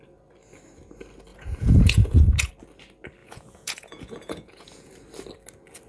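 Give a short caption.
Close-miked eating of hot-smoked fish and bread: chewing and biting with scattered crisp clicks.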